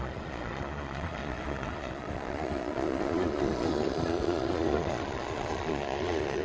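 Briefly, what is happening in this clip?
JR Freight DF200 diesel-electric locomotive passing over a viaduct, hauling unpowered H100 railcars.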